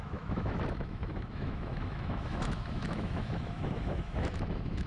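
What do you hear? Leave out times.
Wind buffeting a handlebar-mounted action camera's microphone on a road bike moving at about 23 mph: a steady heavy low rush, with scattered short clicks and knocks over it.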